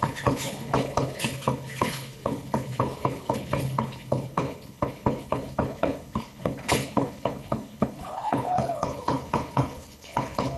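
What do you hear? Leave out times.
A cleaver chopping garlic on a thick wooden chopping block.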